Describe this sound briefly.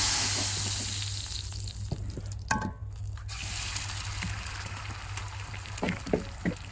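Hot cast-iron skillet over a wood fire sizzling.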